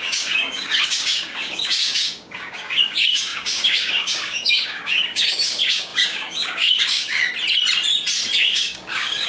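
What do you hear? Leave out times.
Mixed indoor flock of pet budgies, canaries and small parrots chattering, chirping and squawking nonstop.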